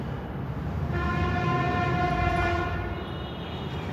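A horn sounds one steady tone for about two seconds, starting about a second in, over a low background rumble.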